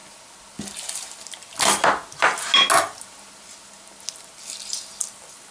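Kitchen dishes and utensils clattering: a quick run of knocks about two seconds in, one with a short ringing tone.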